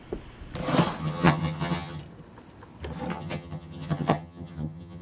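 Hard plastic toy parts of a Play-Doh ice cream tower set clicking and rattling as a blue plastic holder is handled and snapped onto the tower, in two spells of handling with a few sharp clicks.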